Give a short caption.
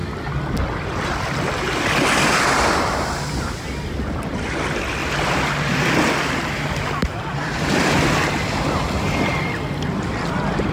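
Small waves washing onto a sandy beach in repeated swells, with wind on the phone microphone.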